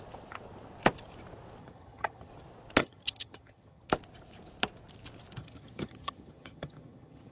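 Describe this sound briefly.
Kitchen knife tapping down through garlic cloves onto a wooden cutting board as the root ends are sliced off.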